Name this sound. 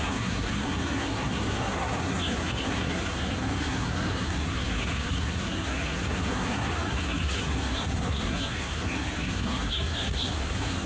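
chirps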